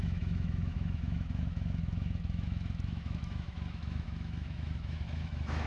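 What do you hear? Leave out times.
Motorcycle engine cold-started.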